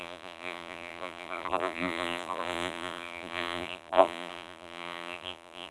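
Light Brahma and Black Sexlink chickens clucking softly in short scattered calls as they settle on the roost at night, with one louder, sharper sound about four seconds in.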